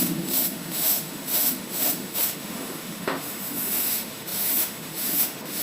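Cichy Custom Knives straight razor scraping through lathered stubble on the neck in short, faint strokes, about two a second.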